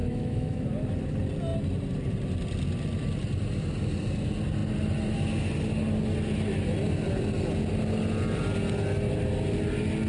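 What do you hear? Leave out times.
Sport-bike engines idling at a standstill, their pitch drifting slightly as the throttles are blipped, with heavy wind rumble on the camera microphone.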